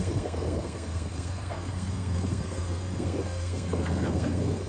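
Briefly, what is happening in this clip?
Komatsu PC210 hydraulic excavator's diesel engine running with a steady low drone, swelling louder a few times as the machine works the soil. Scattered sharp knocks and clanks sound over it.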